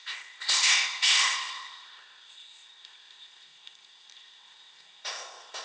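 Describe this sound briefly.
Kittens eating wet cat food from a small metal tin: bursts of short smacking and clicking as they lick and chew, with the tin clinking and knocking, and quieter pauses between the bursts.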